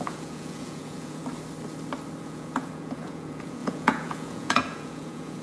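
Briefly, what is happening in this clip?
Cooking spoon stirring spiced tomatoes in a ceramic-lined frying pan, giving irregular light clicks and taps against the pan.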